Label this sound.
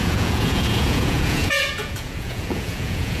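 traffic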